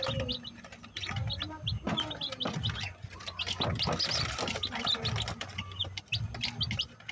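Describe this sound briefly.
Newly hatched chicks peeping.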